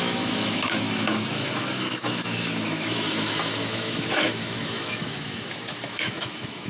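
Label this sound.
angle grinder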